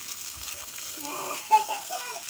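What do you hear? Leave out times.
Thin waterfall pouring onto stony ground with a steady splashing hiss.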